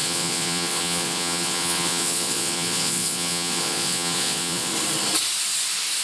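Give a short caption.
Steam hissing steadily from the small 0-4-0 tank steam locomotive Flagg Coal Company No. 75 as it stands with its fire made up, without the beat of exhaust chuffs.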